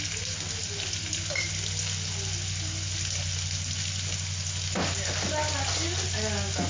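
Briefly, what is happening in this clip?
Food frying in a pan on the stove, a steady sizzle throughout.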